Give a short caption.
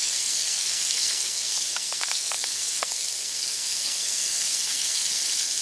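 Breaded flounder fillets deep-frying in hot oil in a cast iron skillet: a steady, bright sizzle of bubbling oil.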